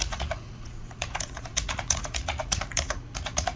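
Typing on a computer keyboard: a quick, uneven run of keystroke clicks as a short phrase is typed, with a brief pause about half a second in.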